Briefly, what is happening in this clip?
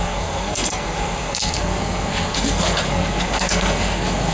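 Small seashells clicking and tapping against one another and the canvas as they are picked up and set in place: irregular light clicks coming in small clusters, over a faint steady hum.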